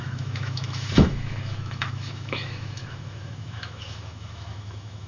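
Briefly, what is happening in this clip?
Spoons clicking and scraping against bowls during a meal.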